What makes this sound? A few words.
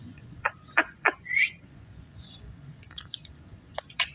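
parakeet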